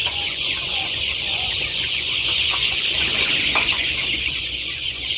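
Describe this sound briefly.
A large flock of young chickens peeping and clucking all at once in a dense, continuous high-pitched chatter.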